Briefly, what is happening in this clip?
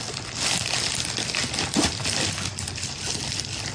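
Plastic bubble wrap packaging being handled and crinkled.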